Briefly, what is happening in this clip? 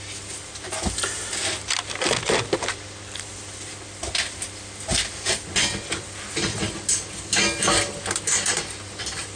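Metal tools and parts being handled at a workbench.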